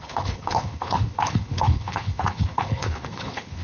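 Footsteps of sneakers on a hard wood floor, about three steps a second, each a sharp click with a low thud.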